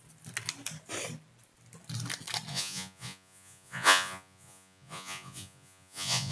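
Plastic trading-card pack wrapper crinkling and tearing in irregular bursts as it is opened and the cards are handled.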